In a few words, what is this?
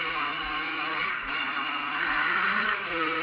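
dirt bike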